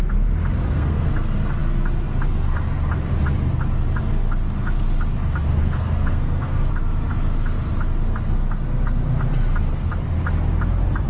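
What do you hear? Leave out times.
Mercedes Actros tractor unit's 510 bhp straight-six diesel running as the truck drives off with no trailer, heard from inside the cab as a heavy low rumble. A regular ticking sounds over it.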